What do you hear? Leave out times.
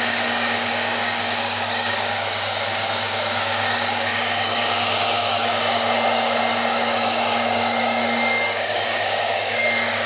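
A steady, continuous whirring drone of a blower-type motor with a low hum underneath.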